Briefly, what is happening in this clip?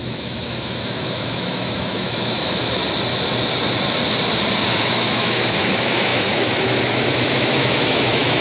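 High-pressure water jets of a Mark VII AquaJet XT touchless car wash spraying the car, heard from inside the cabin.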